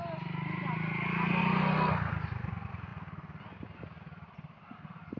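Motorcycle engine approaching and passing close by. It grows louder to a peak a little over one and a half seconds in, then drops in pitch and fades away.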